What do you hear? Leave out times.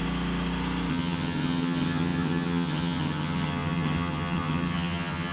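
Cub Cadet 3X 30 HD three-stage snow blower running steadily while clearing snow.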